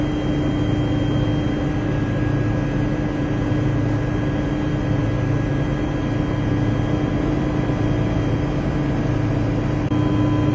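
Steady engine and airflow drone inside a small aircraft's cabin in flight, with a constant low hum and a few steady tones over it.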